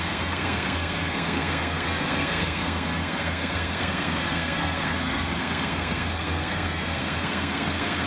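A steady low rumble with a hiss over it, unchanging throughout: the background noise of foundry machinery while molten gold is cast into ingot moulds.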